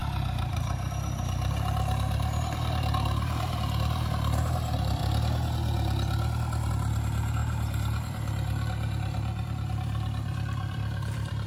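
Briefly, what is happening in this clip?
A 4x4 pickup's drive running under load as it drags a tree stump on a chain over dirt, with a wavering whine above a low rumble.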